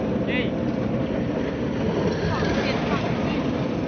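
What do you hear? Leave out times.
Bamboo train (norry) running along the track: a steady engine drone and rumble of wheels on the rails, with several brief louder rushes of noise.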